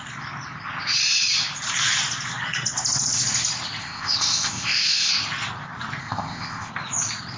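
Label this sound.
bird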